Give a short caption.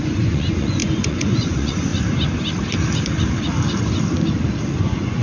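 Wind buffeting the microphone as a steady low rumble.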